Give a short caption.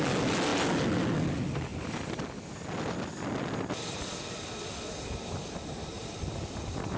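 F-35 fighter's single turbofan jet engine running loud on a carrier flight deck as the jet lands and rolls out.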